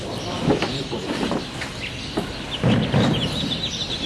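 Outdoor ambience of indistinct background voices and scattered knocks from the statue being handled and secured in the pickup bed, with a louder thump about three seconds in and birds chirping near the end.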